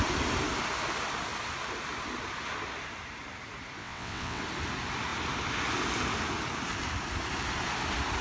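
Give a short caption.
Small waves breaking and washing up a sandy beach.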